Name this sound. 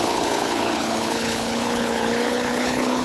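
truck engine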